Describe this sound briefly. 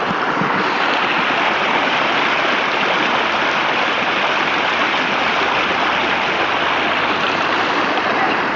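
Shallow creek's water rushing and rippling steadily.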